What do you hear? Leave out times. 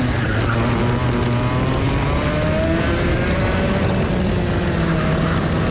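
Onboard sound of a racing kart's two-stroke engine at race pace. Its pitch drops for a corner and climbs again along the straight, with other karts' engines running close by and wind rush over the microphone.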